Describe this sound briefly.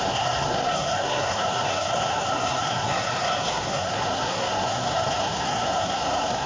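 A machine running steadily, a constant mechanical hum with a held tone.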